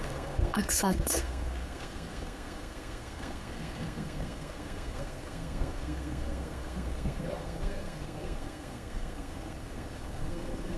Ambiance - Axat, France - field recording - country
Recorded with a Zoom H4n. Quiet atmosphere in this country side place. Beauty of the rain, the moon and spoken words far away...
11 June 2014, 23:58